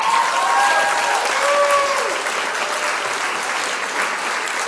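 Crowd applauding, with a few whistles and voices riding over the clapping in the first two seconds.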